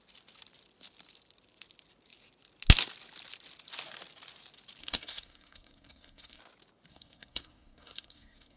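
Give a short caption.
Dry twigs being snapped and torn off a dead tree by hand.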